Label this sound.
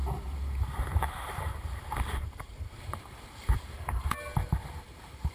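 boat bow wave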